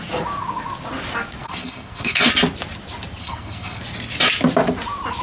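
Metal cookware clattering and clinking in two short bursts, about two and four and a half seconds in.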